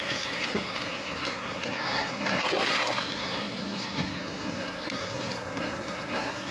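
Water splashing and trickling at the surface beside a fishing boat as a small bass is reeled in on a drop-shot rig, loudest about two and a half seconds in.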